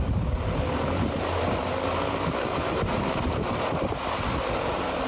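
Aloha Breeze fan running at high speed, its strong airflow buffeting the microphone as a loud, steady rushing wind noise.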